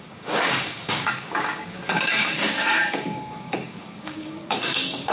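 Steel pipe cheater bar clanking and clinking against a lathe's cast-iron tool post and compound as it is shifted and lifted off: about half a dozen sharp metallic knocks, the loudest about two seconds in, one followed by a short ringing tone.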